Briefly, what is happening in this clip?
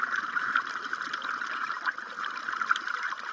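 Underwater sound of a scuba night dive heard through a camera housing: a steady crackling hiss.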